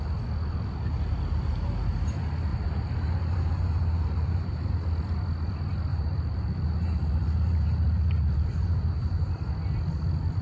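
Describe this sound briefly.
Outdoor night ambience: a steady low rumble, with a thin, steady high drone above it.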